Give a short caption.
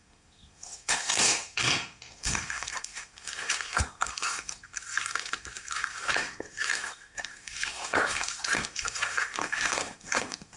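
Small plastic tubs of modelling clay being opened and the clay unwrapped: crinkling and tearing of plastic film and seals, with sharp clicks.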